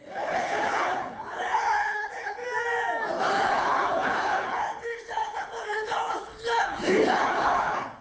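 A crowd shouting slogans together in several loud rounds, then dying away at the end.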